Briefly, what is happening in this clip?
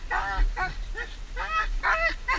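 A team of sled dogs in harness yelping and yipping.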